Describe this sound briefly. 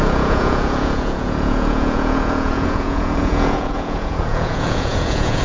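A 200 cc single-cylinder sport motorcycle running under way, its engine note climbing a couple of times as it accelerates, with wind rushing over the on-bike microphone.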